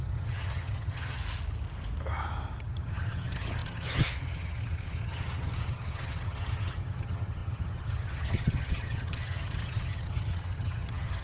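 Spinning reel working under load with the rod bent, in stretches of high, buzzing whir that start and stop several times, over a steady low rumble.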